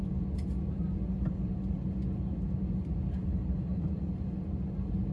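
Cabin noise of a jet airliner taxiing after landing, its engines at idle: a steady low rumble and hum with a few faint clicks.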